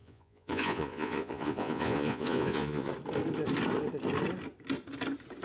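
Plastic coffee-machine spare parts clattering and rattling against each other and a clear plastic jar as a hand rummages through them, starting about half a second in with a dense run of quick knocks and a short lull near the end.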